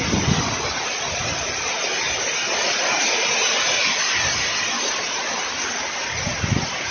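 Heavy rain pouring down in a steady hiss, with short low rumbles at the start and again about six and a half seconds in.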